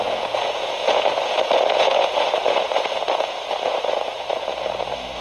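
Crackling radio static, a hiss full of small pops, fading gradually. Faint low held tones come in about four seconds in.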